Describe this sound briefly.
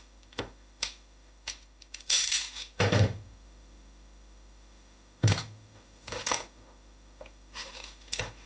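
Irregular clicks, taps and knocks from handling a cordless soldering station and its iron on a workbench, including presses on the station's control buttons.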